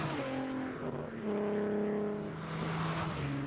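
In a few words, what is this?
car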